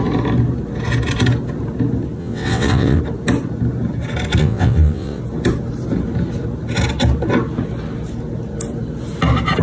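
Scissors snipping and scraping through cloth in irregular strokes, the loudest cut near the end. The scissors are cutting poorly, catching on the fabric.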